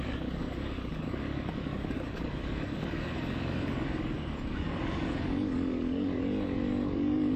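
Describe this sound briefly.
Dirt bike engine running continuously while being ridden, its pitch rising and falling with the throttle.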